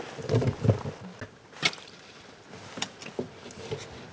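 Irregular knocks and clunks of handling in a small boat, with the sharpest click about two seconds in.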